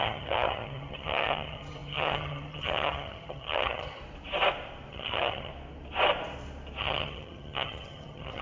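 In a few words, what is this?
radio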